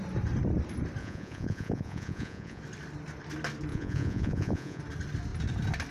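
Truck engine idling with a steady low hum, with scattered low thumps over it.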